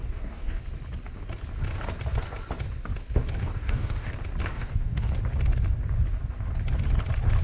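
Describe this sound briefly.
Wind buffeting the microphone in a steady low rumble while a mountain bike descends a rough trail, its tyres and frame giving off scattered clicks and rattles that thicken in two rough stretches.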